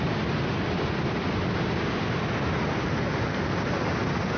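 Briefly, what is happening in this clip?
Muddy flash-flood torrent rushing past, a steady, unbroken rush of churning water.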